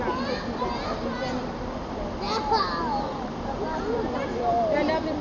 Recorded outside of an elementary school playground during recess. Recorder was a Tascam DR-40 using the built-in stereo microphones.